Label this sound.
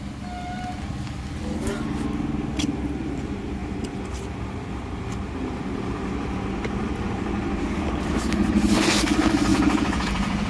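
vehicle engine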